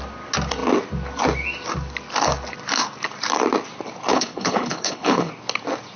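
Close-up crunching and chewing of crisp fried potato snack sticks, a quick run of sharp crunches bite after bite.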